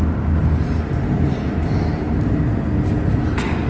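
A low, uneven rumble of background noise with a single short click about three and a half seconds in.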